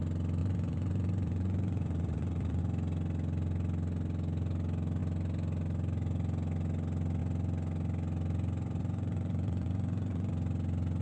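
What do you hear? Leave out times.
Motorized outrigger boat (bangka) engine running at a steady speed, an even low hum that does not change.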